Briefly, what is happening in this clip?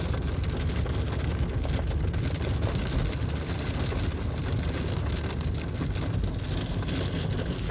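Heavy rain pelting a moving car's windows and roof, heard inside the cabin over the low rumble of road noise.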